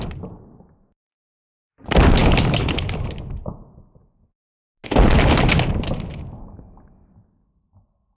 Sound effects > Natural elements and explosions
sounds of custom rock explosions as if someone is cracking the ground; destroying boulder or grabbing some building or boulder.